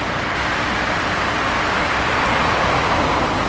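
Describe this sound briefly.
Steady rushing noise of firefighting at a burning boat: fire hose jets spraying onto the hull, with fire appliance engines and pumps humming underneath.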